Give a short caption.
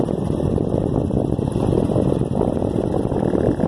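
Motorcycle engine running steadily while riding along a rough dirt road.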